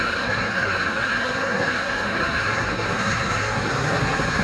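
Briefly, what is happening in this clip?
The electric motor and propeller of a Dynam Hawk Sky RC plane in flight, a steady whine over a hiss.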